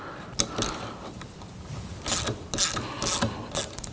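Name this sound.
ratchet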